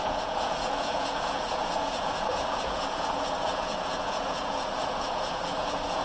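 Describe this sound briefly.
Steady road and engine noise of a car driving, heard from inside the cabin, with a couple of small knocks.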